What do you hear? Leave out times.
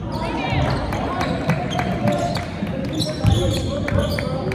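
Basketball dribbled on a hardwood gym floor, with repeated low thumps, under the voices of spectators and players talking and calling out.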